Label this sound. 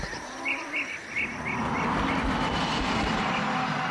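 bird ambience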